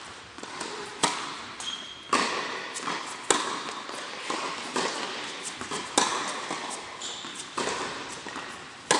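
Tennis rally on an indoor hard court: a string of sharp racket strikes and ball bounces, several of them loud, each echoing in the hall.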